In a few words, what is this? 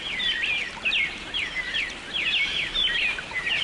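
bird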